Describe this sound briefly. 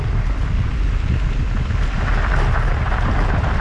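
Wind buffeting the microphone of a camera on a moving mountain bike, a steady low rumble. Over it come surges of tyre and trail noise on a dirt singletrack, with a few light clicks and rattles from the bike.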